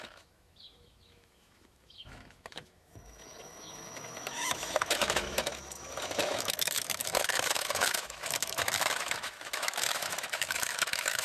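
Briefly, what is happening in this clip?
Twin-shaft shredder's cutter discs chewing up a plastic toy buggy.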